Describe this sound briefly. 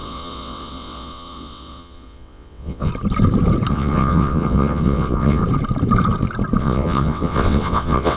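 Scuba diver breathing through a regulator underwater.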